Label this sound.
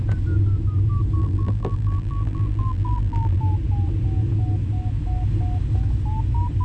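variometer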